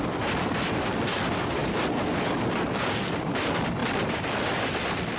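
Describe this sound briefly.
Sikorsky S-64 Skycrane helicopter hovering low, its rotor beating under a steady high turbine whine as it lowers its snorkel hose to draw water.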